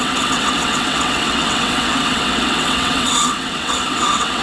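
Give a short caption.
Tool and cutter grinder running, with an abrasive dressing stick held against the edge of its spinning reinforced cutoff wheel to dress it: a steady grinding hiss.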